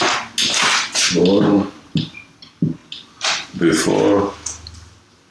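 Marker writing on a whiteboard, a run of short strokes in the first second, and a man's voice speaking briefly twice. The voice is the loudest sound.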